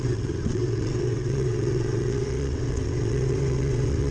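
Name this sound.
motorcycle engine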